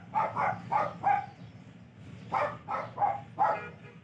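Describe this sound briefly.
An animal's short, sharp cries, about fifteen of them in three quick runs.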